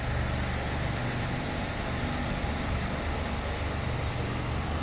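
Engine of a large, about half-scale radio-control Cub model airplane running steadily at a low, even pitch.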